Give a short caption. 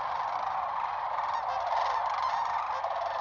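A large flock of sandhill cranes calling: a dense, unbroken chorus of rolling calls.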